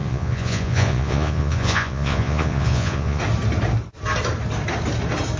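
Flywheel-driven mechanical power press running with a steady low hum, with irregular metallic strikes as its ram presses red-hot steel cultivator blades. The sound drops out for an instant about halfway through.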